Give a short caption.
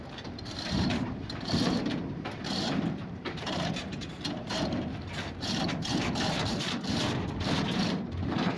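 Manual chain hoist being worked by hand: steel chain rattling and clanking, with many irregular sharp clicks.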